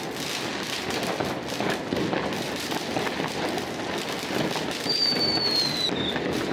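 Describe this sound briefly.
Many fireworks going off at once: a continuous dense crackle of firecrackers and bangs.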